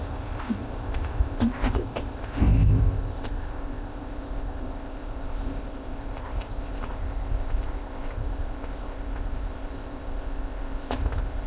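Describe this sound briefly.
Suspended cantilever patio umbrella being folded down.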